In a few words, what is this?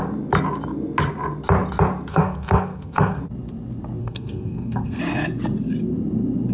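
knife chopping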